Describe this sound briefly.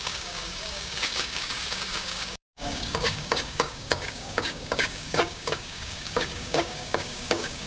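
Ginger, onion and chili frying in hot oil in a pan, sizzling steadily while a spatula stirs them, with many irregular clicks and scrapes of the utensil against the pan.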